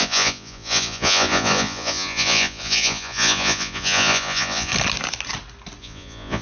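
Foil-lined trading card pack wrapper being torn open and crinkled by hand: a run of sharp crackles for about six seconds, dying down to fainter rustles near the end.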